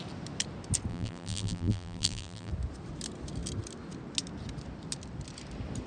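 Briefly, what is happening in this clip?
Tent pole sections clicking and rattling against each other as a shock-corded pole is pulled from the tent and folded up, a string of irregular sharp clicks over a low wind rumble.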